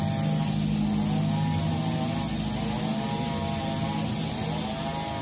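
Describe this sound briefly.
A small engine running.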